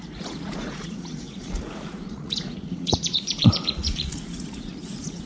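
A small bird chirps a quick run of short, high notes about two and a half seconds in, over a steady outdoor hiss. There are two brief low thumps in the middle.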